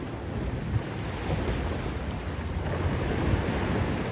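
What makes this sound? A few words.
wind and waves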